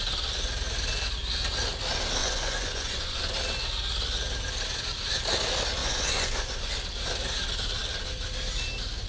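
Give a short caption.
Electric motor and gears of a scale RC rock crawler whirring as it crawls.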